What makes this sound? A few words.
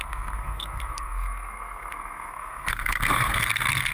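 boat engine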